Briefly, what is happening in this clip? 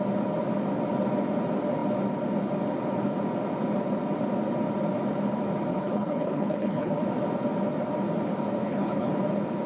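Steady cabin noise of a Boeing 777-200 in cruise, heard from inside near the wing: an even rush of airflow and engine hum with a few held tones.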